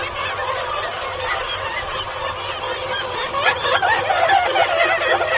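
Nesting colony of black-legged kittiwakes calling over one another in a dense, continuous chorus of overlapping cries, louder and busier from about three and a half seconds in.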